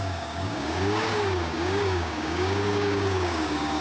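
Off-road 4x4's engine revving up and down, its pitch rising and falling about four times.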